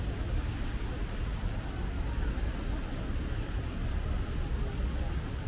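Busy city street ambience: steady traffic noise, heaviest in the low end, with scattered voices from a waiting crowd.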